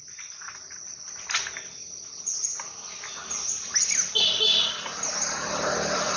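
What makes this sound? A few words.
insects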